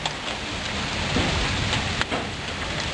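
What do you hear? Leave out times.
Heavy rain mixed with hail pelting a garden in a thunderstorm, a dense steady hiss.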